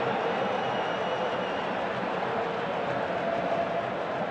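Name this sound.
crowd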